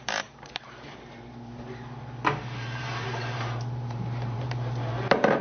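Kitchen handling noises: a few sharp clicks and knocks of things being set down and moved on the counter, over a steady low electrical hum.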